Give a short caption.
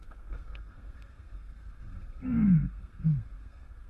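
ATV engine running steadily at low speed as the machine crawls over a rocky trail.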